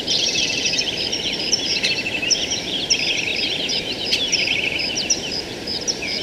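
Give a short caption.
Several birds chirping and trilling at once, in quick overlapping calls, over a steady low background hum.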